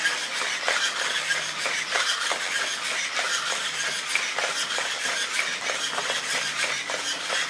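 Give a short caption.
Sony AIBO ERS-210 robot dog's joint motors and gears working as it shifts and turns on carpet, a stream of small clicks and ticks over a faint hum and steady hiss.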